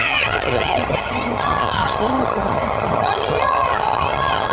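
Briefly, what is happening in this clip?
Low rumbling noise on the microphone.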